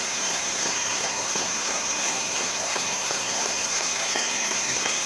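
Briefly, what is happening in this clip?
Automatic envelope window film patching machine running: a steady mechanical clatter made of many fast, fine ticks.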